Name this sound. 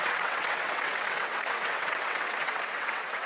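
applause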